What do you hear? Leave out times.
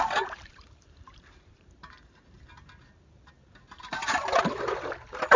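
Hand-cranked ice auger boring through lake ice.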